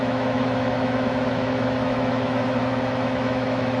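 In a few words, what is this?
kitchen appliance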